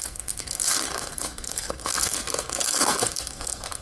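Trading card pack wrapper crinkling and tearing as it is opened, in several short rustling bursts.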